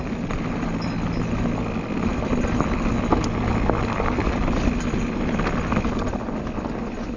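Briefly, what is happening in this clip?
Mountain bike rolling downhill on a rocky dirt trail: tyres crunching over loose gravel and stones, with the bike rattling and knocking over the bumps.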